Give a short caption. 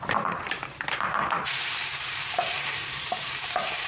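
Ground turkey sizzling in a frying pan, cut together with short bursts of kitchen clatter.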